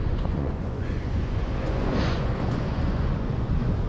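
Wind buffeting the microphone of a camera on a moving bicycle: a steady low rumble with no let-up.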